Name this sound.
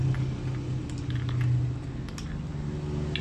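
engine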